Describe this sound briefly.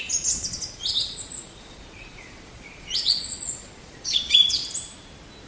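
Black-capped chickadee calling.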